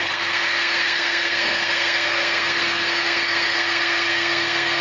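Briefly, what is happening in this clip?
CNC wood router spindle running steadily while machining a wooden board: a constant whine over a rushing noise, with small changes in the lower sound as the cutter works.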